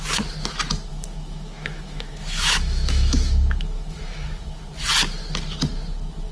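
Pokémon trading cards being flicked through one at a time, each card slid off the front of the hand-held stack with a short papery swish or click; several of these come a second or two apart, with a low rumble of handling in the middle.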